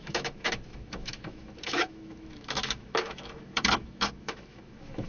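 Irregular knocks, clacks and rattles of the skylight frame being handled and worked loose from the ceiling of a box truck, a dozen or so sharp hits spaced unevenly.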